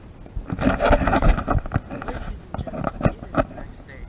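A short laugh amid a run of irregular knocks and rustling close to the microphone, the kind made by a handheld camera being handled.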